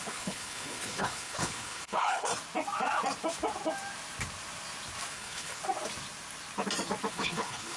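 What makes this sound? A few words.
chicken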